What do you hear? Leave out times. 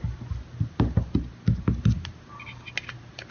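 A VersaMark ink pad tapped repeatedly onto a clear photopolymer stamp on an acrylic block.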